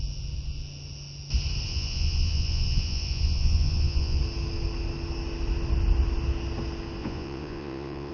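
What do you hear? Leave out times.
Cicadas buzzing steadily in the pine trees, a continuous high drone.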